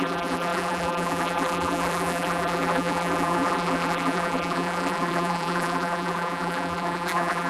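A steady rumble of outdoor noise with a low, even motor hum running underneath, like distant traffic or an engine. A few brief voice-like chirps come right at the start.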